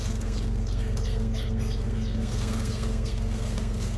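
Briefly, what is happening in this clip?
Dry grass blades rustling and crackling as a hand parts a grass nest and handles the eggs inside, over a steady low mechanical hum.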